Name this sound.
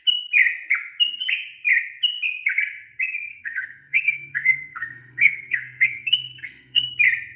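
bulbul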